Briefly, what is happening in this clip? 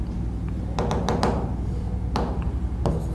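Stylus tapping and ticking on a pen tablet while a word is handwritten.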